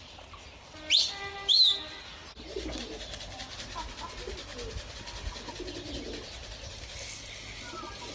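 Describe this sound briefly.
Domestic pigeon in flight: wing flapping.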